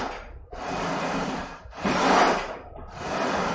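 A man breathing hard through Smith machine squats: a longer, quieter breath in as he lowers, then a shorter, louder forceful breath out as he drives back up, about once every two seconds.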